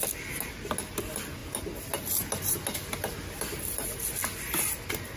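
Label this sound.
fish scaling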